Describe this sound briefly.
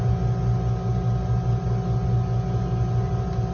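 Steady room hum with a few fixed tones, like a small motor or appliance running; it holds unchanged throughout.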